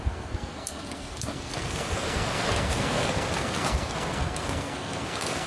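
Waves washing on a beach, with wind buffeting the microphone and a few light clicks.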